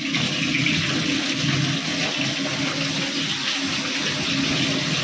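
Fish frying in hot oil in a metal kadai on a gas stove: a steady, loud sizzle that starts suddenly and cuts off shortly before the end.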